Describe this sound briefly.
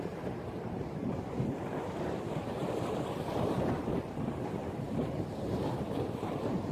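Sea waves breaking and surging in a windstorm, with strong wind buffeting the microphone.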